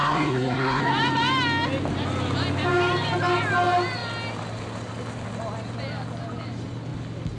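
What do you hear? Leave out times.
Old pickup truck's engine running steadily as it tows a loaded hay wagon, with people's voices calling out over it.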